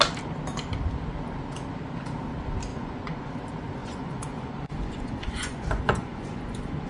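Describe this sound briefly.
Metal chopsticks clinking against ceramic dishes now and then during a meal.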